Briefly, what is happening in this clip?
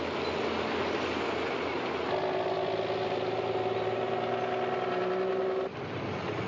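Heavy demolition machinery, a big-wheeled earthmover and trucks, running and rolling in as one dense, loud, continuous rumble of engines.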